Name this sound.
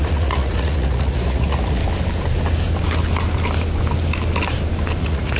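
footsteps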